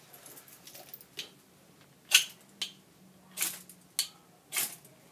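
Fire steel (ferrocerium rod) being struck with a metal scraper to throw sparks onto a spirit stove: a run of about five short, sharp scrapes, roughly two a second, starting about halfway through.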